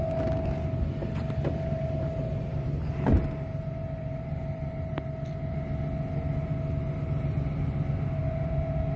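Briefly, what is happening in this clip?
Vehicle engine idling steadily, heard from inside the cab, with a steady higher hum over it. A couple of sharp knocks break in.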